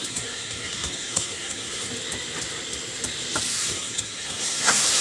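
Wok of liquid bubbling hard over a wood fire in a clay stove, with the burning sticks crackling. A hiss swells near the end.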